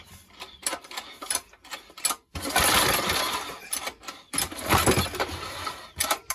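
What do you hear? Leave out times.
An old Suffolk Punch lawnmower engine firing and running, its carburettor not yet cleaned.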